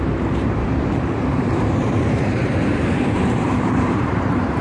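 A car driving past close by, its engine and tyre noise swelling about halfway through, over steady street traffic hum.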